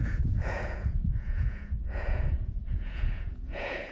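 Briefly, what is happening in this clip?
A hiker walking.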